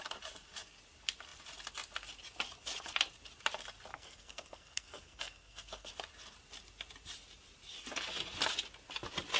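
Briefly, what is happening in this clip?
Paper rustling and crinkling as a sheet of paper pattern is handled and pressed onto a small wooden block.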